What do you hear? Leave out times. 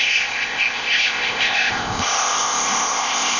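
Flexible-shaft rotary carving tool whining at high speed as its bit grinds detail into wood, the pitch shifting as it bears on the cut.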